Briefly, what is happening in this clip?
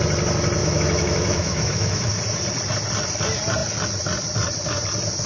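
A small boat's outboard motor running steadily at low speed, with a steady high-pitched insect buzz from the riverbank over it.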